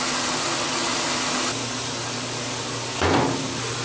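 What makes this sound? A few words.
cleaver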